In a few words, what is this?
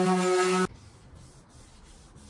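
power tool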